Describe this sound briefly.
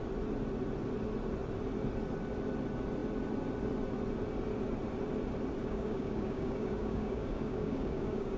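Steady machine hum: an even noise with a few steady low tones.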